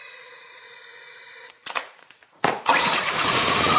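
Butane hisses steadily out of a can into the carburettor intake tube, then a short knock. About two and a half seconds in, the Generac iQ2000's 80cc overhead-valve engine is pull-started and catches, running loudly on the butane. That it starts points to a fault in the fuel supply between the tank and the carburettor, or in the carburettor itself.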